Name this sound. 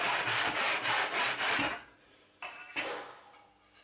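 hand saw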